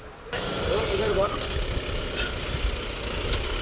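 A police van's engine idling with a steady low rumble, with voices talking over it. The sound changes abruptly about half a second in.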